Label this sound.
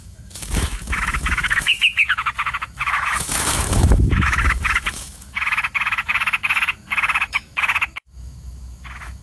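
animal calls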